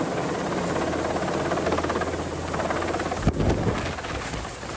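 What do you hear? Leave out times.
Large helicopter hovering low overhead: a steady low drone of rotor and turbines.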